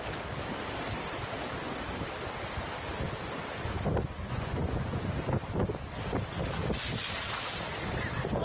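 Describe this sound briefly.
Steady roar of river rapids with wind buffeting the microphone.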